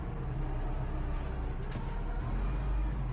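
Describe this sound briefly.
Tractor engine running steadily under load, heard from inside the cab as the tractor drives across the field.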